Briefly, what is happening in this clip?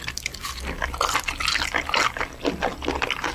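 Close-miked chewing of blanched Pacific spiny lumpsucker, a chewy, gelatinous food: a continuous run of quick wet mouth clicks and bites.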